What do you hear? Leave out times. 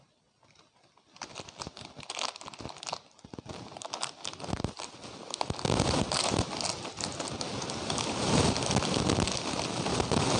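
Plastic snack wrapper being torn open and crinkled by hand, close to the microphone. A few light taps as packets are touched come first.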